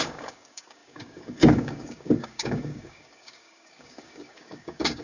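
Thick black electrical cable being handled and moved, with a few short rustling knocks and rubs.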